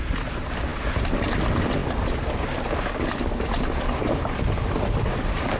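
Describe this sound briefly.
Mountain bike riding down a dirt forest trail: tyres rolling over the ground, wind buffeting the microphone, and frequent knocks and rattles as the bike goes over bumps and roots.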